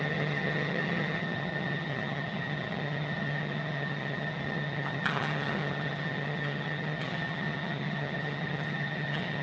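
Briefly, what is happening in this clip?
Steady high-pitched turbine whine over a constant rushing roar, typical of jet engines or gas-turbine ground equipment running at a fighter jet base.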